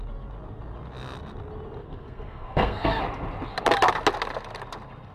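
Steady road noise from inside a moving car, then a sudden loud bang about two and a half seconds in and, a second later, a quick cluster of sharp cracks.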